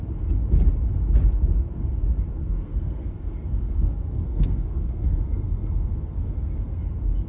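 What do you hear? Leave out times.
Car driving along a road, heard from inside the cabin: a steady low rumble of tyres and engine, with a few faint brief ticks or knocks along the way.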